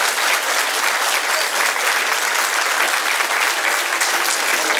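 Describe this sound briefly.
Audience applauding: many hands clapping steadily and densely throughout.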